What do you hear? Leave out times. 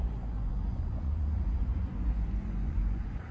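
Muscle car engines revving hard and accelerating as cars pull away.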